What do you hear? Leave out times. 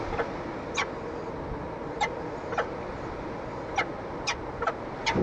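Peregrine falcon chick begging with short, high peeps, about a dozen at irregular intervals, while it is fed.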